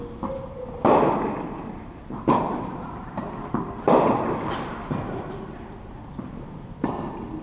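Tennis balls struck by racquets in a rally on an indoor court, sharp pops that echo through the hall. Two loud hits come about half a second in and about three and a half seconds in, with two fainter hits later and small ball bounces between.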